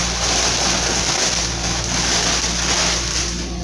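Plastic packaging crinkling and rustling as it is opened by hand, with a louder crackle about one and a half seconds in, growing quieter near the end.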